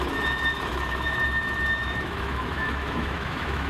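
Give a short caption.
Class 101 first-generation diesel multiple unit pulling away, its underfloor diesel engines running under power with a deep, steady rumble.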